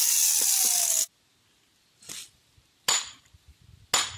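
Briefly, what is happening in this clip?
Angle grinder cutting through a white brick: a loud, dense grinding hiss with a whine that dips and recovers as the disc bites.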